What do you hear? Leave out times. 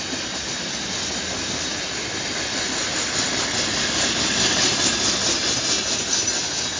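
Long, heavy freight train of new open-top gondola wagons rolling past at speed.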